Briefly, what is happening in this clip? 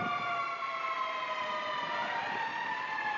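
Fire apparatus sirens.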